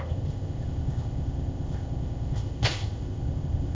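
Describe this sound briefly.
Steady low room hum.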